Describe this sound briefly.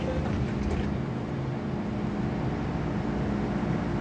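MTR M-Train heard from inside the car as it leaves a station.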